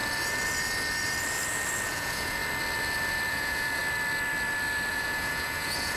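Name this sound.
model aircraft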